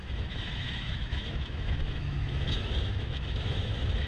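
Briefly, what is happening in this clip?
Wind buffeting the microphone of a camera mounted on a moving scooter, over the steady noise of the scooter's engine and tyres on the road.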